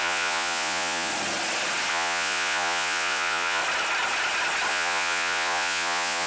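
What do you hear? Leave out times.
Praga S5T truck's air-cooled diesel engine running steadily at idle, with its cooling blower, heard close at the open engine bay while it warms up after a cold start.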